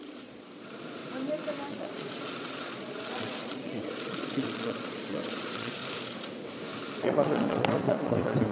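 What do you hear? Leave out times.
Rapid clicking of many camera shutters over the murmur of a crowded room.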